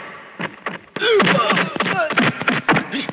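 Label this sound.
fight sound effects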